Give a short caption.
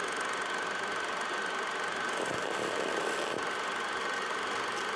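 Old film projector running, a steady mechanical whir with hiss and faint crackle.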